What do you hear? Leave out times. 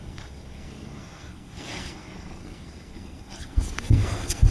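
Black domestic cat purring steadily while being stroked and scratched behind the ear.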